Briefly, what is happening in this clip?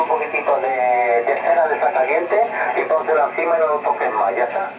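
A ham radio operator's voice received on single sideband on the 20 m band, coming from an Icom IC-718 HF transceiver tuned to 14.144 MHz upper sideband. It sounds narrow and thin, with no treble.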